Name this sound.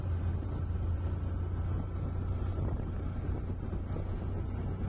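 motorcycle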